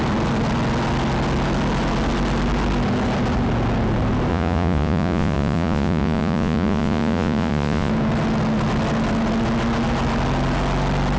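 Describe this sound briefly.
Race car engine heard from inside the car under racing load, rising and falling in pitch through the laps. It is so loud that the recording is overloaded and distorted.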